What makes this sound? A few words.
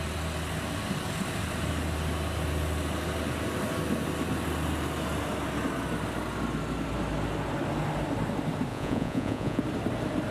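train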